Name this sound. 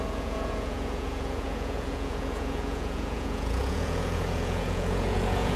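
crossing bell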